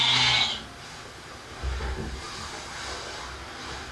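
A Shetland sheep bleats once, briefly, right at the start: a hungry flock that has not yet been fed. Then quieter shuffling and low thuds as the flock moves about on the straw.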